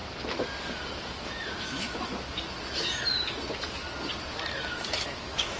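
Birds calling: a series of short, falling whistled notes, about a half-dozen over the few seconds, with a few faint clicks.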